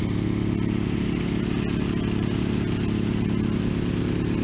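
A steady, low engine-like hum that holds the same pitch throughout.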